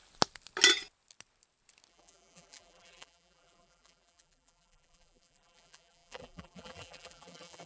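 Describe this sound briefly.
A metal spoon and lid clinking and scraping in a metal camp pot of coffee on a campfire.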